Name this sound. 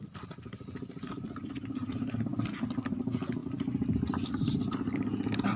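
insect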